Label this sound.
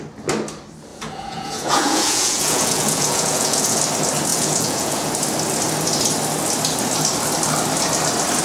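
shower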